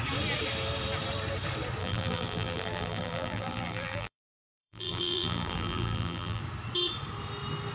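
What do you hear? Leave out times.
Road traffic and a moving vehicle's steady rumble.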